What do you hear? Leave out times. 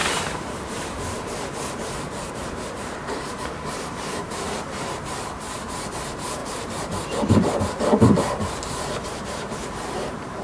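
Cotton makeup pad rubbing trim restorer back and forth over a textured black plastic car door handle, a faint repeated scrubbing.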